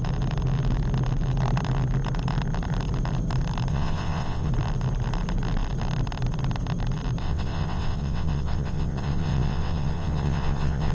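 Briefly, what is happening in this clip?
Steady, loud low rumble of a car's engine and tyres on the road, heard from inside the cabin while driving in city traffic.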